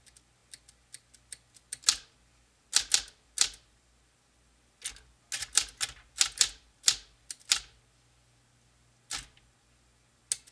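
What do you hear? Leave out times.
Smith-Corona correction typewriter being typed on: its keys strike in quick clusters of sharp clacks, a word at a time.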